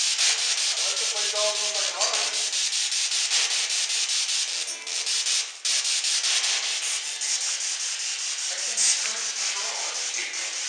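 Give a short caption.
Spirit box sweeping radio frequencies through a small external speaker.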